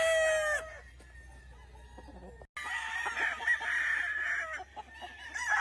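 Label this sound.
rooster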